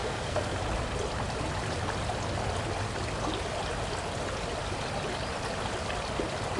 Nova Gorica, Slovenija, Bazen - Voda Brez Plavalca
Nova Gorica, Slovenia